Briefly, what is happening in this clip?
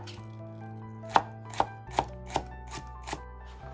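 Chef's knife dicing celery stalks on a cutting board.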